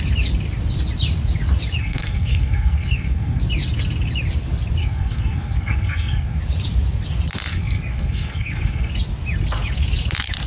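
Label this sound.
pearls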